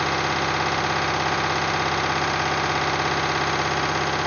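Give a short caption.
Candy front-loading washing machine in its spin cycle, the drum turning at a steady high speed with a constant motor hum and whine that holds the same pitch throughout.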